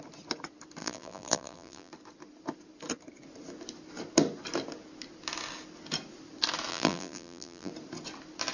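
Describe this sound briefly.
Irregular small clicks, taps and scrapes of a black plastic Raspberry Pi case being handled, its lid fitted and small screws driven in with a precision screwdriver.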